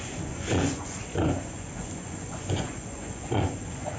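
Domestic pig grunting four times, each grunt short and separate.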